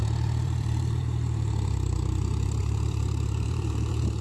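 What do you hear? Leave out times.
John Deere tractor's diesel engine running steadily while it pulls a cultivator on cage wheels through wet soil.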